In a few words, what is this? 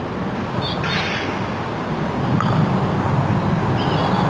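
croquet mallet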